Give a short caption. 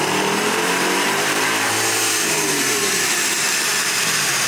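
Mercedes CLS 55 AMG's supercharged 5.4-litre V8 running on a chassis dyno: it holds steady.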